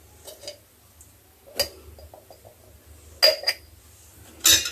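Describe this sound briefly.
A metal spoon scraping and clinking against a steel pan as pickle is spooned out. The strokes are scattered with quiet gaps between them.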